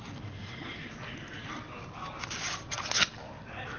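Crinkling and rustling of plastic and paper packaging as a small notebook is handled, with a louder burst of crackle a little past halfway.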